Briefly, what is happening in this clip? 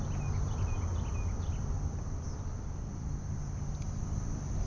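Steady high-pitched drone of crickets in the swamp, over a low rumble.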